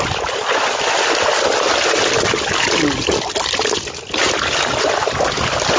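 Shallow muddy water trickling and splashing, with a short break about four seconds in.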